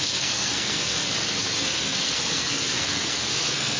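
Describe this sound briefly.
Heavy rain pouring steadily onto a waterlogged street and the surfaces around it.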